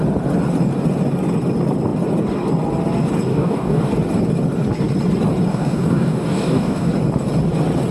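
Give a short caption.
Tonnerre 2 Zeus wooden roller coaster train running at speed over its wooden track: a steady, loud rumble of the wheels on the track, mixed with wind rushing over the microphone.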